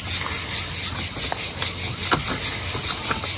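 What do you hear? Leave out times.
Chorus of cicadas buzzing in a rapid, even pulse, with scattered sharp clicks of loose limestone scree shifting underfoot.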